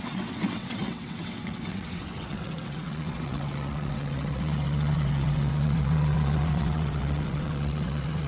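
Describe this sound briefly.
Small engine of a motorized rail cart running steadily as the cart rolls along the track.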